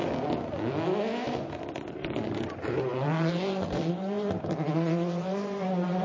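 Mini rally car's engine revving hard on loose gravel, rising in pitch about half a second in, then held high with brief dips as it changes gear.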